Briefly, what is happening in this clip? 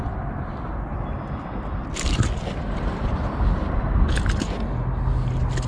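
Dry grass rustling and crunching, with scattered clicks and scrapes, as a small fish is handled on the grassy bank.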